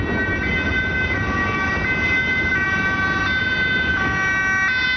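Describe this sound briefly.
Dutch ambulance on an urgent run sounding its two-tone siren as it drives past, with road and engine noise underneath.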